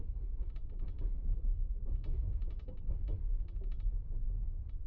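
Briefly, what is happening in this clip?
Russian compartment passenger car rolling out of a station, heard from inside: steady low rumble of the car body and bogies.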